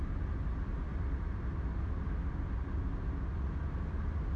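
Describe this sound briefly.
Steady running noise of an X40 double-deck electric multiple unit, heard from the driver's cab: a deep, even rumble with a steady higher hum above it.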